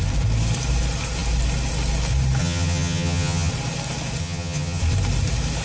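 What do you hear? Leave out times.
Food sizzling in a frying pan, a steady hiss, with a few dull low bumps.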